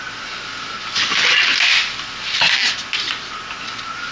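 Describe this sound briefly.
A sharp knock.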